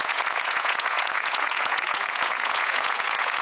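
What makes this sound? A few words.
applause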